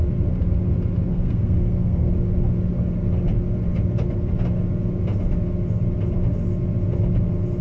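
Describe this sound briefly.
Cabin sound aboard a moving Class 197 diesel multiple unit: the underfloor MTU six-cylinder diesel engine running steadily under a constant rumble of wheels on rail.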